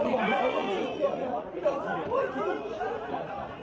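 Several people's voices talking over one another: indistinct chatter with no clear words.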